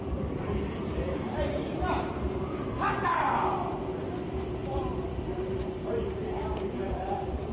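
Town-centre street ambience: a murmur of passers-by's voices over a steady hum, with one brief louder cry that falls in pitch about two and a half seconds in.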